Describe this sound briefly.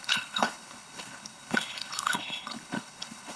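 Close-miked biting and chewing of a hard, crumbly pale grey block.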